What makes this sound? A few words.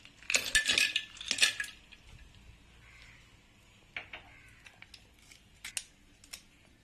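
ice cubes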